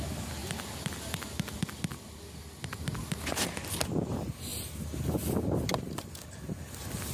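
Wind blowing on the microphone over the low rumble of a slow-moving vehicle, with scattered light knocks and louder gusts in the middle.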